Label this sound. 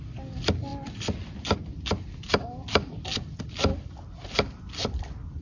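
knocking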